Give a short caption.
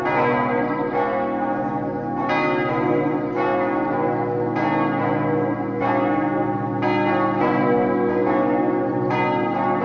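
Several church bells of the Lourdes basilica tower ringing together for mass, a continuous overlapping run of strikes on different pitches, each stroke ringing on into the next.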